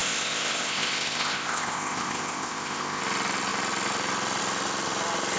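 Small petrol engine driving a belt-driven grinding mill (chakki) that is grinding chickpeas into sattu flour, running steadily at an even level.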